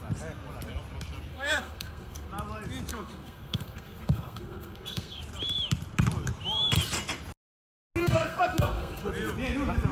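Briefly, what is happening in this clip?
Footballs being kicked during a shooting drill: sharp, irregular thuds of boot on ball, with shouting voices across the pitch.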